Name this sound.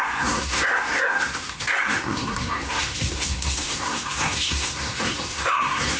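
dog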